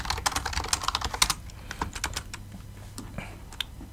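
Typing on a computer keyboard: a quick run of keystrokes in the first second and a half, then a few scattered key presses.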